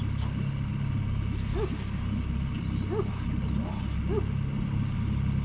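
Small outboard motor running steadily at low trolling speed, with a short animal call repeated five times, about once every second and a quarter.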